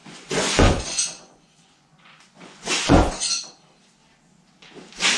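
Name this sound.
knife impact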